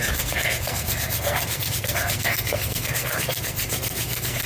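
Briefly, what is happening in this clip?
Bare hands rubbing quickly palm against palm.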